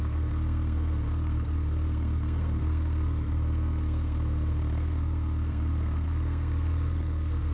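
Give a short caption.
Snowmobile engine running under way, with track and snow noise.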